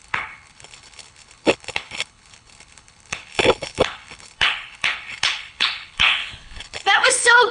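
Hand claps, slow and spaced at first, then quickening to a steady two or three a second, nine in all; a woman's voice comes in near the end.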